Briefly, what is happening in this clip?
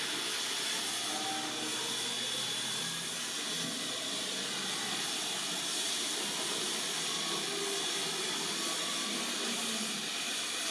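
Narrow-gauge coal-fired steam locomotive hissing steadily, a continuous rush of escaping steam.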